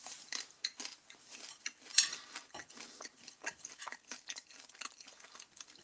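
Crisp pizza crust being chewed: irregular crunching crackles, with one sharper crack about two seconds in.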